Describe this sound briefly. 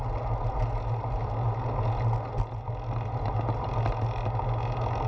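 Steady rumble and buffeting of a bicycle rolling on a paved trail, picked up through a handlebar-mounted GoPro Hero 4 in its housing: wind on the camera and road vibration through the mount, with a few brief rattles.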